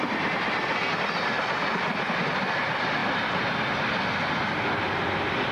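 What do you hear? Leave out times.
A train's steady rushing noise, even and unbroken.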